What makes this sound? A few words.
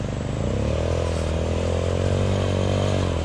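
motorcycle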